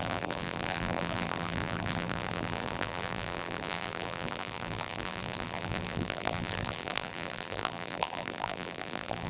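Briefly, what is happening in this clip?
Footsteps of a large crowd of marathon runners on cobblestones, a steady dense patter of many feet, with indistinct voices mixed in.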